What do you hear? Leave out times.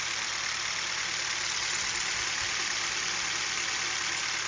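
Kia Rio engine idling steadily, its alternator drive belt running while water is trickled onto the belt to test whether the belt itself is what squeals. The belt turns out to be glazed and squealing, due for replacement.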